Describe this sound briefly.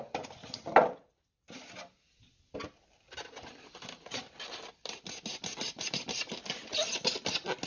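Utility knife blade cutting and scraping through a styrofoam cooler lid.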